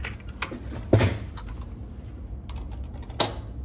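Light plastic clicks and taps of a cassette being lifted out of a cassette deck's tape transport, with two sharper knocks, one about a second in and one near the end.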